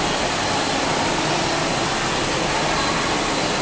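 Steady background noise: an even rushing hiss with no distinct events, like a running fan or room machinery.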